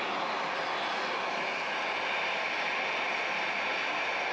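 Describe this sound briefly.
Oxy-fuel cutting torch blowing a steady roar as it cuts the steel brake assembly off an axle hub.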